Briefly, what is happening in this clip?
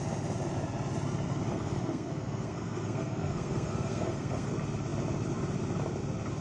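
Engine-driven corn sheller running steadily while cobs are fed into it: a loud, even drone of the small engine and threshing drum.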